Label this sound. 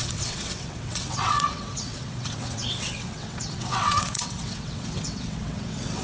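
bird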